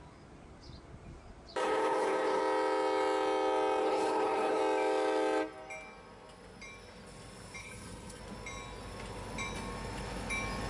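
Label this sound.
train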